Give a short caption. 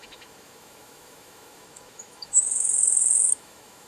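Grasshopper sparrow singing.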